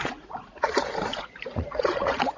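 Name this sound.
kayak paddle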